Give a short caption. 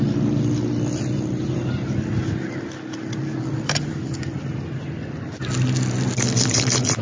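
Hoe blade striking and scraping through clay soil: a few separate knocks.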